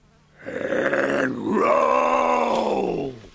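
A drawn-out strained vocal cry, like a groan of effort, lasting about two and a half seconds. Its pitch arches up and then slides down at the end.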